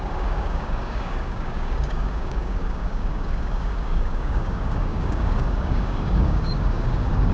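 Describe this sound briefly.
Road traffic at a city intersection: cars driving past in a steady rumble.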